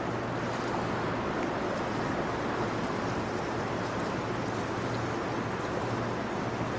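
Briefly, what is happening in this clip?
A 1,000-foot Great Lakes bulk freighter passing close by, its steady low engine drone under the rush of water from the bow wake along the hull.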